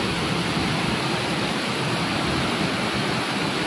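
Steady rushing of river water flowing hard past concrete pillars, an even, unbroken roar of water.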